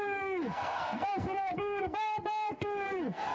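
A man shouting a slogan in a repeated, chant-like rhythm over a crowd, one long shouted phrase about every two seconds, with held notes that drop away at the end.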